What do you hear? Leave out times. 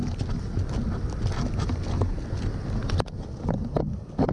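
Handling noise on a helmet-mounted camera's microphone as the helmet swings while being carried: a constant low rumble and rubbing, with many small knocks as it bumps against clothing and gear.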